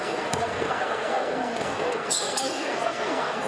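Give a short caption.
A basketball bounced a few times on a hardwood gym floor as a free-throw shooter dribbles before his shot, over the chatter of voices in the gym.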